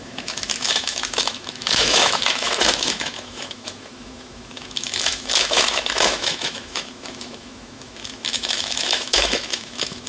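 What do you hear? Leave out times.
Foil trading-card pack wrappers crinkling as the packs are torn open by hand and the cards pulled out.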